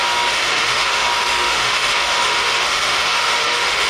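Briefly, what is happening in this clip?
Crane hoist running steadily, winding in its cable as it lifts a fiberglass water-softener resin tank: a continuous gear noise with a steady whine.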